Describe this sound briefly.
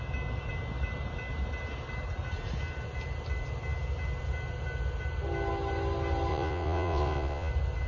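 Approaching diesel freight locomotive sounding its multi-note air horn in the grade-crossing pattern.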